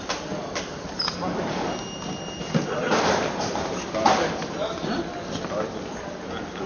koeln airport, security check - examination
security check and deep inspection.
Cologne/Bonn Airport, Cologne, Germany, June 2010